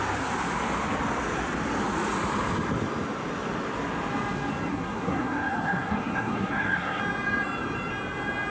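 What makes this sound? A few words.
ambulance siren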